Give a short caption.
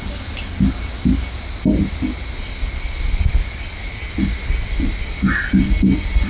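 Marker-on-whiteboard drawing: scattered short knocks and taps as the pen strikes and drags across the board, with insects chirping steadily in the background.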